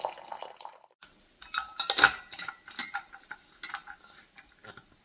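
Water pouring from a gooseneck kettle into a ceramic mug for about a second. After a short pause come scattered clicks and knocks of a stainless vacuum flask being handled on the table, the loudest knock about two seconds in.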